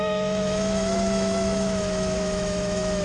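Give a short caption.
Brushless motors and propellers of an iFlight Nazgul5 5-inch FPV quadcopter whining in flight over a steady low hum. Several tones shift with the throttle.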